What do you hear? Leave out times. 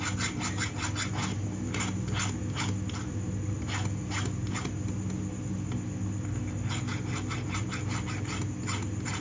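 Hand file rasping back and forth across the side of a gold ring held against a wooden bench pin, in runs of quick strokes broken by short pauses; the sides of the handmade ring are being filed smooth to finish it. A steady low hum runs underneath.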